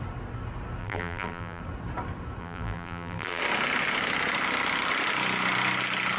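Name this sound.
power wrench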